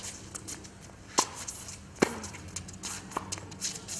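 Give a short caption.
Tennis rally on a hard court.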